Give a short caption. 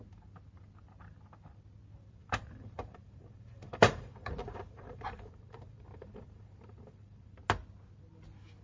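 Plastic parts of a toy clock kit being handled and fitted: scattered light clicks and rattles of plastic gears in a clear plastic case on a desk, with four sharper clicks spread through.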